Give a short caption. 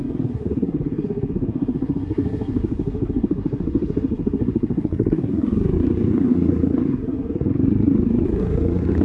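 Yamaha MT15's single-cylinder engine running through an SC Project full-system exhaust while being ridden, its pitch rising and falling over and over as the throttle opens and closes.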